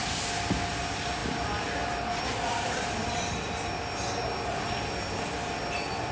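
Steady, loud roar of foundry machinery with a constant mid-pitched hum running through it; a single knock about half a second in.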